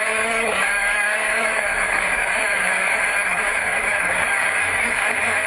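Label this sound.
kart engine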